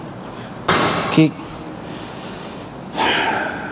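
Steel frame rail of an Eleiko Prestera SVR insert lifting platform kicked into place once, about a second in: a sudden hit with a short rush of noise after it, and a man's one-word call. A hard breath comes near the end.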